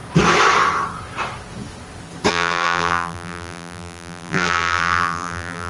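A man's forceful breaths out through the mouth during push-ups: three sharp exhales about two seconds apart, one on each push back up. Each starts suddenly and trails off.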